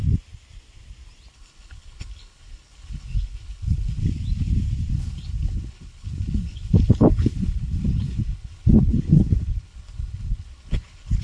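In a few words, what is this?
wind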